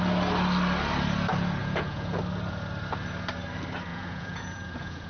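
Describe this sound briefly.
Cloth rubbing and brushing right against the microphone, with a few sharp light clicks and a steady low hum underneath.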